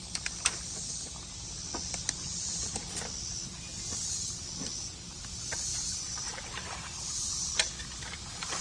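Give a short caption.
Water sloshing and splashing as storm debris is pulled by hand from a blocked culvert, with several sharp knocks.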